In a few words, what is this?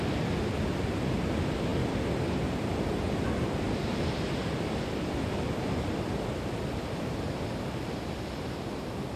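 ambient noise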